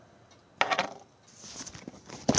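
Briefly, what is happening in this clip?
Handling noise from a phone being moved: a few isolated clicks and taps.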